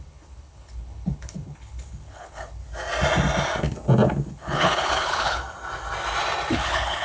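Rotary cutter blade rolling through two stitched-together squares of quilting cotton along an acrylic ruler, making a steady cutting noise through the second half. A few light taps and knocks come before it as the ruler is set in place.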